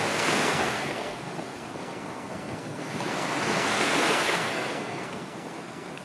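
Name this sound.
ocean waves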